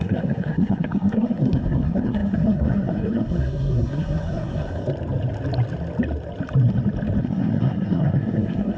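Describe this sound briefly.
Scuba diver breathing underwater through a regulator.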